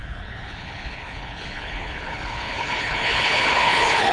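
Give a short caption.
ARRMA Kraton 6S RC truck with a Leopard 4082 2000kV brushless motor on 6S, making a full-throttle speed run: a high whine rises in pitch as it accelerates and grows louder as it approaches.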